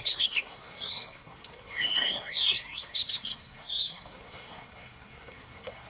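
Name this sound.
birds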